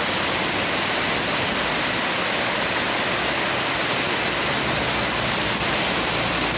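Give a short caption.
Steady loud rush of a river in flood after typhoon rain, its muddy water pouring down a series of stepped concrete weirs.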